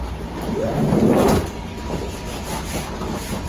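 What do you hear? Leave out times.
A large shag rug being flipped over onto a plastic floor grid. A few light knocks.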